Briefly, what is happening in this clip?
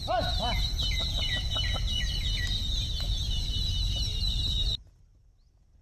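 Birds chirping and calling in many quick, repeated high notes.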